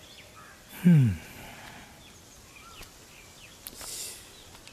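A man lets out a short sigh, falling in pitch, about a second in, over quiet ambience with a few faint bird chirps.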